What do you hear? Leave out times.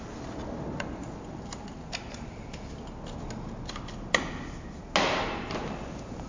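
Light, scattered clicks and taps of a hand screwdriver working the screws of an electric scooter's rear plastic corner guards, with the scooter being handled.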